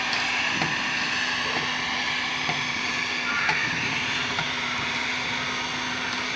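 Electric heat gun running steadily, its fan blowing hot air onto a PVC drainage fitting: an even hiss with a steady low hum under it.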